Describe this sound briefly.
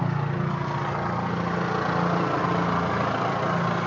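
Car driving, heard from inside the cabin.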